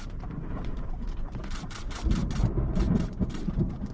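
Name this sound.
thunder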